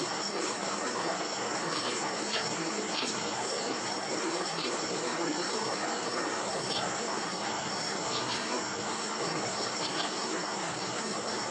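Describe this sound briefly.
Steady, high-pitched trilling of insects, likely crickets.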